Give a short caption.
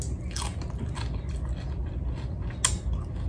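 Crunching and chewing of tortilla chips from a bowl of nachos, eaten close to the microphone, with scattered sharp crunches over a low hum.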